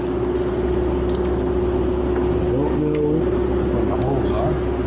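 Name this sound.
parts handling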